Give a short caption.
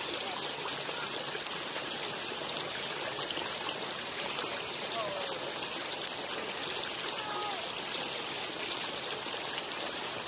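A steady rushing hiss like running water.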